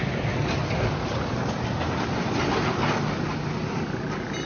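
Loaded Tata truck's diesel engine and tyres passing close by on a road, getting louder as it goes past about two to three seconds in.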